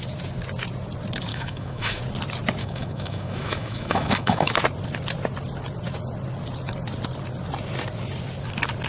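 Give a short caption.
Hands working on a craft piece with a hot glue gun: scattered small clicks and rustles.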